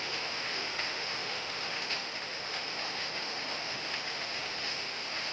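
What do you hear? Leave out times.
Steady rain.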